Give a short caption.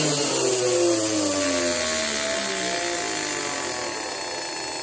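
Small brushed DC motor driven by Raspberry Pi PWM, spinning down as the duty cycle is ramped from about 78% toward zero. Its whine falls steadily in pitch and grows fainter.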